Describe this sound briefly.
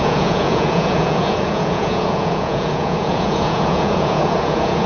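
Jet airliner engines running, loud and steady throughout.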